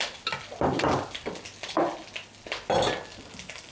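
Kitchenware handled on a counter: a handful of light knocks and clinks, about a second apart, as food is put into a small baking dish.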